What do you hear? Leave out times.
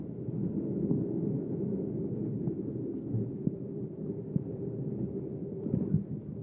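Passenger train running at speed, heard inside the carriage: a steady low rumble of wheels on rails.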